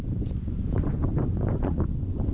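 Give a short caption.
Wind buffeting the camera microphone: a steady rumble that swells and eases in gusts.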